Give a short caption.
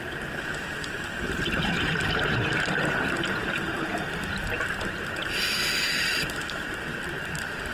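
Scuba regulator breathing heard underwater.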